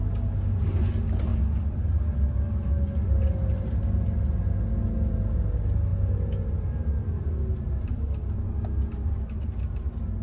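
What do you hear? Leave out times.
Scania N230UD OmniCity double-decker bus's five-cylinder diesel engine heard from on board while under way: a loud, deep drone whose engine note rises and falls several times as it pulls along the road.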